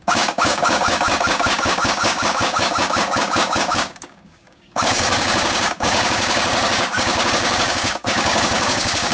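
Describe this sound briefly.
S&T Tavor TAR-21 airsoft electric gun (AEG) on a 7.4 V LiPo battery firing full-auto.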